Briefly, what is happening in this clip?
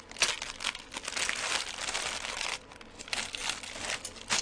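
Clear plastic packaging bags crinkling and crackling as they are handled and turned over, with sharp crackles scattered throughout.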